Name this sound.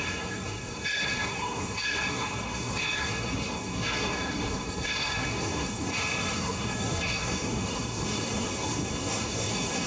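steam locomotive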